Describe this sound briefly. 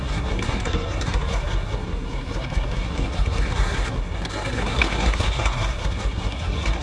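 Engine and tracks of a tracked military all-terrain carrier running steadily as it crawls along, a continuous low rumbling note.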